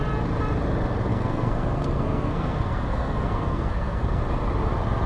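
KTM single-cylinder sport motorcycle engine running as the bike rides slowly in city traffic, with steady road and wind noise and surrounding traffic.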